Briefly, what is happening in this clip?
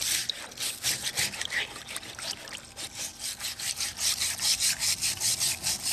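Stiff nylon-bristle scrub brush scrubbing a rusty steel motorcycle rear strut submerged in Evapo-Rust in a plastic drain pan.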